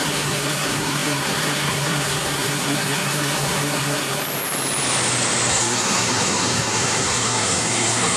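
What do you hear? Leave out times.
A powerboat's twin Scania 12-litre six-cylinder diesel engines running at speed under a heavy, steady rushing noise of wind and water.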